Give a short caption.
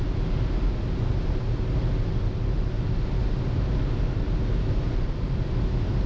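Steady cabin noise inside a 2016 VW Tiguan running at about 180 km/h, near its top speed: wind and tyre roar with a steady low hum underneath.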